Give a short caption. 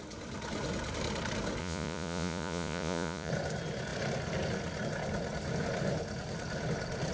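Concrete mixer's engine running steadily, a low, continuous hum.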